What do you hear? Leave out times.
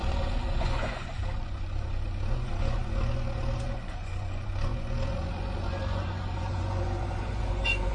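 Diesel engines running steadily with a low, even drone: a JCB backhoe loader working its loader arm as it loads soil into the trolley of a stationary John Deere 5050D tractor.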